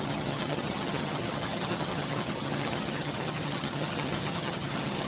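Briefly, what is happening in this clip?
Two nitro-burning fuel altered engines idling at the starting line, a loud, steady running sound.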